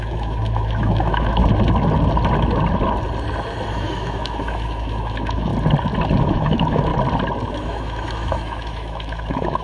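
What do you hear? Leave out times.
Underwater scuba sound heard through a camera: muffled gurgling of divers' exhaled bubbles over a steady low rumble, rising and falling in irregular surges.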